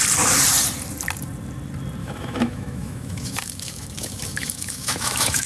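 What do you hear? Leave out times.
Hands crumbling wet sand-and-cement chunks in a basin of water: irregular gritty crackles with dripping, trickling and sloshing water.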